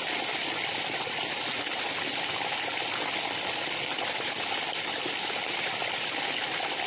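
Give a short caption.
Small forest stream running, a steady, even rush of water.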